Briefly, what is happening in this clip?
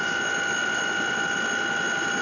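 Cabin noise of a CH-47J Chinook twin-rotor helicopter running, heard from inside: a loud, high steady whine over a dense rushing noise, unchanging throughout.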